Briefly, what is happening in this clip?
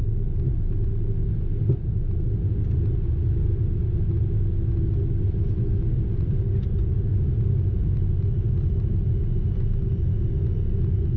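Cockpit noise of a Cessna Citation Mustang landing: a steady rush of airflow and its twin Pratt & Whitney PW615F turbofans.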